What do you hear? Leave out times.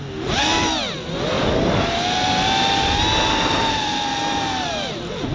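Walkera F210 racing quadcopter's brushless motors and HQ propellers whining, the pitch rising and falling with the throttle.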